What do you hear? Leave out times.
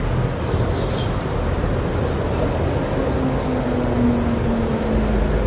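RVZ-6 two-car tram running past close by, its running gear rumbling on the track.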